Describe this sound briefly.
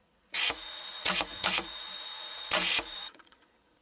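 Vacuum hose sucking air through a 3D-printed vacuum clamp cup.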